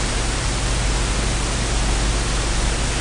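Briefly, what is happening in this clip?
A steady, even hiss of noise, like pink noise, spread from deep to high pitches, with a low steady rumble underneath; it does not change.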